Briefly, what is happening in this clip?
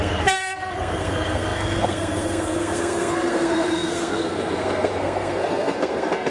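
Diesel passenger locomotives running hard under power, with a steady engine rumble and the clatter of passing carriage wheels.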